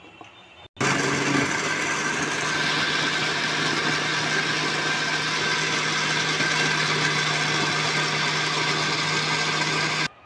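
Electric countertop blender motor running steadily at speed, churning mango pulp into a smooth shake. It starts about a second in and cuts off abruptly near the end.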